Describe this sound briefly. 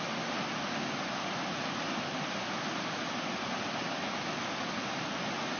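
Water from a stepped, tiered fountain cascading over its concentric ledges and splashing into the basin below: a loud, steady rush with no change.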